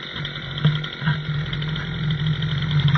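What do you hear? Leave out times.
Stihl Farm Boss two-stroke chainsaw running at a steady pitch.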